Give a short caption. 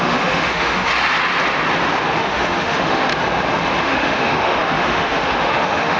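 Continuous carbonization furnace line running: steady, loud machinery noise from its motors and conveyors, even and unbroken, with no distinct rhythm or knocks.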